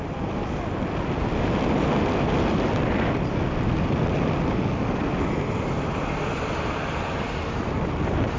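Steady wind rushing over the microphone, a continuous low rumble of airflow without any distinct tone or event.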